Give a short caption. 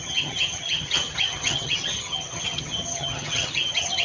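Small birds chirping in quick repeated notes over a steady high insect drone.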